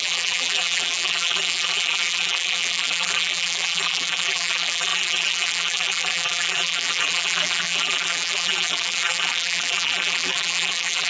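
Marinated chicken pieces sizzling steadily as they fry in hot oil in a skillet.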